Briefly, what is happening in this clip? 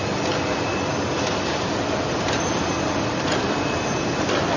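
Automatic kitchen towel pillow packing and labeling machine running.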